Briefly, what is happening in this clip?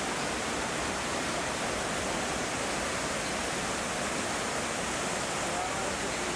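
Steady, loud rush of water falling down the walls of the 9/11 Memorial reflecting pool, a large man-made waterfall cascading into a square basin.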